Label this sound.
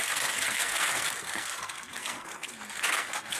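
wind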